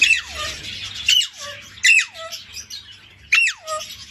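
Alexandrine parakeet giving four loud, harsh screeches, each sliding sharply down in pitch, spaced about a second apart. They are contact calls for an owner who has just left, which the bird keeps up loudly and insistently.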